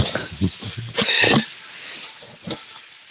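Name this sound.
laughter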